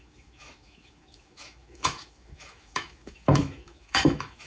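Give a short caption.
A metal spoon stirring thick curd in a bowl.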